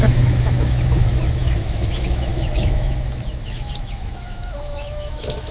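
Dominant cross hens clucking softly, with a few drawn-out calls near the end, over a low rumble that fades out after the first few seconds.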